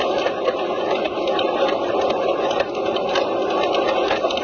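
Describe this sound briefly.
Continuous loud rushing noise of a rockfall's dust blast sweeping over the microphone, with scattered small ticks and clicks of flying debris.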